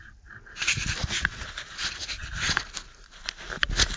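Close rustling and crackling of movement at the microphone, with many scattered sharp clicks, starting about a second in.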